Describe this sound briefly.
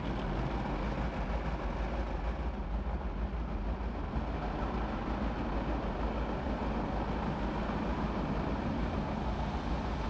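Automatic car wash heard from inside the car's cabin: water jets and rotating brushes working over the body make a steady, loud rush with a deep rumble.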